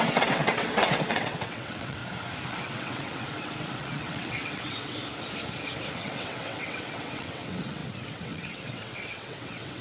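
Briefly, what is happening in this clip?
Diesel-hauled passenger express behind a GEU-20 diesel-electric locomotive running through at about 82 km/h. The locomotive's engine drone comes first.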